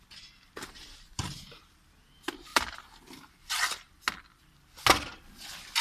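A shovel scraping through wet cement mortar in a metal wheelbarrow and flinging it against a concrete-block wall: a string of short scrapes and slaps, about eight in all, coming quickly.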